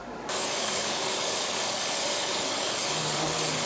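Dental suction hissing steadily, starting abruptly about half a second in as it draws air and saliva from a patient's mouth during treatment.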